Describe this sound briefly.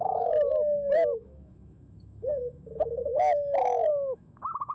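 Recorded cooing of three dove species overlapping in repeated phrases: spotted dove, zebra dove and barbary dove. Lower cooing phrases alternate with runs of fast, high, pulsed notes, with a few short sharp clicks between them.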